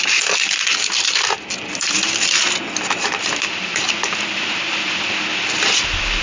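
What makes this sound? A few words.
packaging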